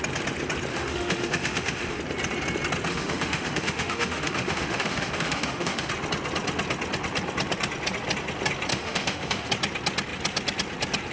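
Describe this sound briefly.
Several vintage Svoboda tractors' diesel engines chugging with rapid, even exhaust beats as the tractors drive past one after another.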